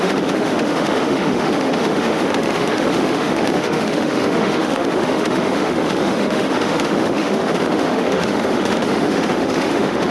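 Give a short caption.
Motorcycle cruising on the open road, heard from the rider's seat: a steady, even rush of wind over the microphone mixed with engine and road noise.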